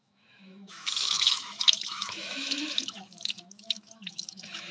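Tap water running into a sink over hands rinsing a small plastic token, splashing and dripping. The flow starts about a second in, is strongest for about two seconds, then eases to broken splashing, with another short gush near the end.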